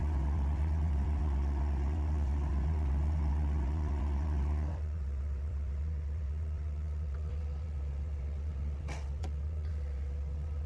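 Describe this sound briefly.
Ford Shelby GT350R's 5.2-litre flat-plane-crank V8 idling steadily.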